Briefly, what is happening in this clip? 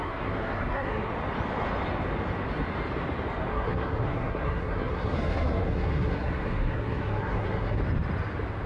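Airbus A321neo jet engines on landing approach and rollout.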